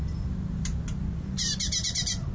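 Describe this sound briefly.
Blue-winged leafbird (cungkok) singing three short bursts of very rapid, buzzy rattling notes.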